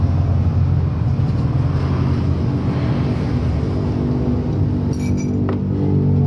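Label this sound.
vehicle engine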